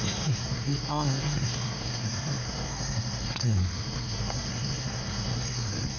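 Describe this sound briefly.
Steady high-pitched insect chorus, two unbroken tones running throughout, with scattered soft clicks and rustles.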